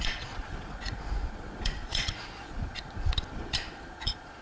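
Sharp metallic clicks and clinks, about eight or nine at uneven intervals, the loudest about two seconds in, as a wrench turns the forcing screw of a three-jaw bearing puller drawing a ball bearing off a pump shaft.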